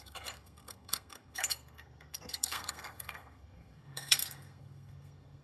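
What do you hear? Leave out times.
Light metallic clicks and clinks of a screwdriver working against the parts inside a Ford Bronco automatic 4x4 hub as a holed indexing ring is pried loose and lifted out.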